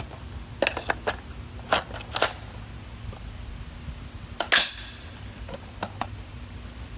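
Rifle handling clicks and clacks as a magazine is swapped in an AR-style 6.5 Creedmoor rifle. Just under five seconds in comes one loud metallic clack of the bolt carrier slamming forward to chamber a round.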